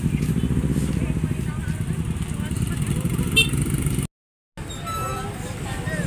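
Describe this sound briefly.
Motor scooters running and riding slowly past through a crowded market lane, a steady low engine rumble under the chatter of people around.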